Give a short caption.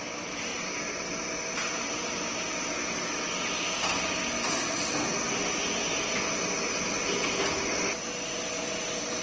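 Soda-cracker production line machinery running: dough-sheeting rollers and conveyors give a steady mechanical hum and whir, with a few faint clicks.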